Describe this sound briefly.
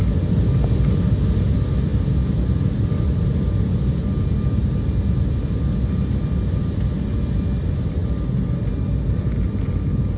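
Steady cabin roar inside an Embraer E170 jet descending on approach with flaps extended: airflow and the twin wing-mounted GE CF34 turbofans make a deep even rumble, with a faint steady high whine above it.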